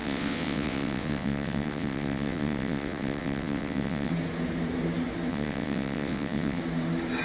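Steady electric hum of a running box fan, with a few brief clicks and rattles of hand tools being handled about two-thirds of the way through.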